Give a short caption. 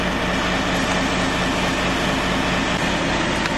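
Rear-loader garbage truck's diesel engine running steadily at idle.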